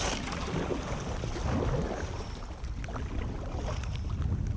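Kayak paddle strokes splashing through canal water scattered with thin broken ice, over a steady low rumble of wind on the microphone. A sharp splash just after the start is the loudest moment, and scattered small ticks follow.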